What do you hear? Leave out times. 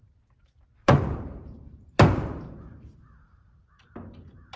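Cordless drill driving screws into the wooden coop framing, in a series of short whirring runs.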